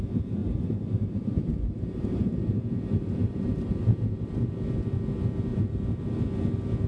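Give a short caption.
Boeing 737-800's CFM56-7B turbofan engines at takeoff thrust, heard from inside the cabin through the lift-off and climb: a loud, steady rumble with a steady hum running through it.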